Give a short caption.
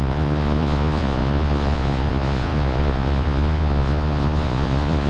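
Steady wind rush over a car's bonnet-mounted camera microphone at driving speed, over a low rumble of the car's engine and tyres on the road.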